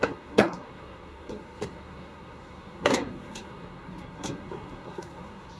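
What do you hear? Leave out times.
A few separate sharp knocks and clicks as a car's front wing is worked loose from the body by hand.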